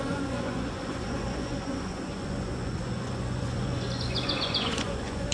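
Honey bees buzzing steadily around an open hive box, from a colony the beekeeper suspects has gone queenless. A brief run of faint, quick ticks comes about three and a half seconds in.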